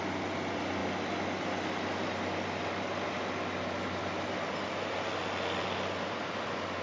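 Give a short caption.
John Deere diesel tractor engines running steadily under load while packing and pushing up chopped corn silage.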